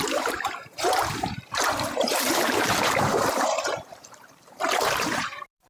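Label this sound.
waves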